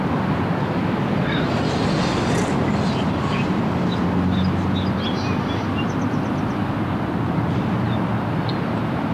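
Steady outdoor ambience: a low, even rumble with a few faint, short high chirps, likely from birds.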